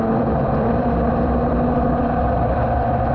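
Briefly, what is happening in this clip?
Yamaha TD1B's two-stroke twin engine running hard at racing speed, its pitch rising and falling as the revs change through corners and gear shifts, over heavy wind noise on the microphone.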